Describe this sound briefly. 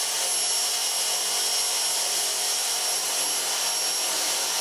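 Electric belt sander spinning up and running with a steady whine while the butt end of an antler knife handle is ground against the belt, rounding off its edges.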